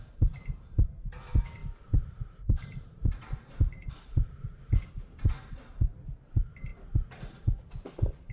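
Heartbeat: steady low thumps, about two a second, with swells of hiss every couple of seconds.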